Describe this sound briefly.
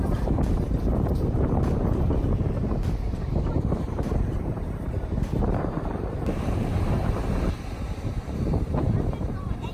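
Wind buffeting the microphone over ocean surf breaking and washing up a sandy beach, a steady heavy rumble that swells and eases.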